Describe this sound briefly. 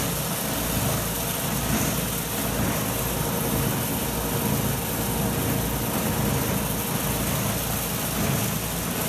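Coaxial-cable processing machinery running: a loud, steady mechanical drone with a constant hum and hiss.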